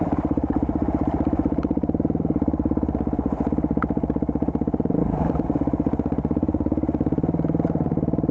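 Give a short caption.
Enduro motorcycle engine running at a steady pitch.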